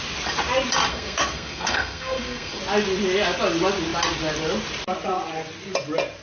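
Shallots and garlic sizzling as they are stir-fried in a stainless-steel wok, with a metal spatula scraping and clinking against the pan several times. About five seconds in, the sizzle drops off, and a few more sharp clinks follow.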